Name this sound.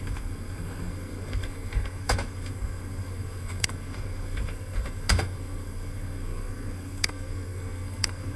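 computer keyboard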